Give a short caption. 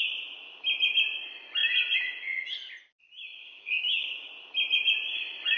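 Birds chirping and trilling over a faint outdoor hiss.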